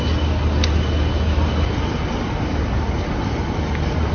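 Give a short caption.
Street ambience.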